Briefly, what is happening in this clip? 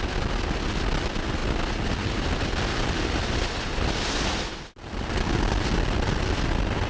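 Wind rushing over the microphone of a moving motorcycle, a loud, steady roar that covers the engine and road noise.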